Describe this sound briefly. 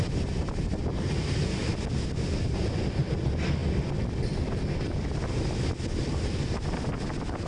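Steady running rumble of a moving train, heard from an open door or window, with wind buffeting the microphone.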